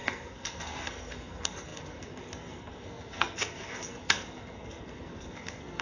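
Small clicks and taps of plastic buckles and hardware on nylon webbing as a scuba trim weight pocket is handled and fastened onto a harness strap, with three sharper clicks a little past halfway.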